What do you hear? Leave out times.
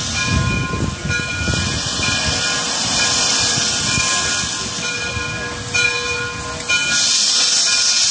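Frisco 1630, a 2-6-0 steam locomotive, hissing as it blows steam from its open cylinder cocks, with low chuffing pulses as it moves slowly.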